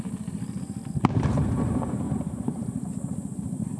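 A single firework shell bursting with a sharp bang about a second in, its report trailing off. Under it, a steady low rumble.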